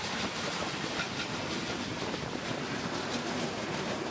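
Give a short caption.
A steam locomotive working a train past at close range, its exhaust chuffing in a steady rhythm.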